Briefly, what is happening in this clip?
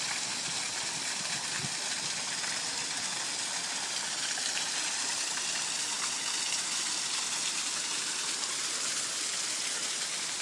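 Steady, even rush of running water from a garden stream or cascade feeding a pond.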